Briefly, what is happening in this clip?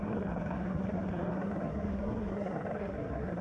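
News helicopter flying overhead: a steady drone of rotor and engine.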